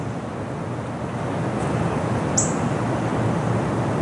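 Steady outdoor background rumble that grows a little louder, with two short, high bird chirps: one at the start and one about two and a half seconds in.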